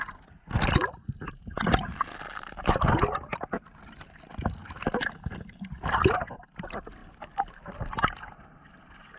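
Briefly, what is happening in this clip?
Sea water sloshing and gurgling in irregular loud surges around an action camera at and below the surface.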